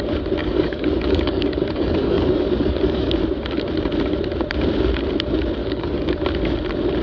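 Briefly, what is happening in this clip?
Motorcycle riding at road speed on a wet highway in rain: a steady mix of wind, engine drone and tyre hiss on the wet road, with scattered small ticks of raindrops hitting the camera.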